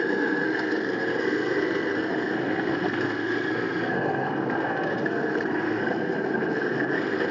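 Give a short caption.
Hero XPulse 200 FI's single-cylinder engine running steadily at low speed while riding a gravel and dirt track.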